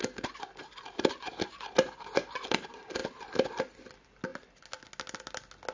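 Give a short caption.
Fingers handling a plastic jar and its screw-on lid.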